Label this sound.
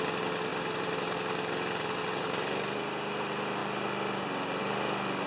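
lawn mower engine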